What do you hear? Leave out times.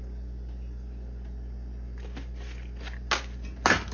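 A steady low hum runs under faint ticks as chili powder is shaken from a glass spice jar over a frying pan.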